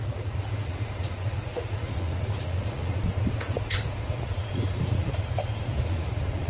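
A steady low hum with a faint sizzle from cumin seeds frying in hot oil in an aluminium kadhai, the oil frothing around the seeds; a few sharp pops as the seeds splutter, the loudest about three and a half seconds in.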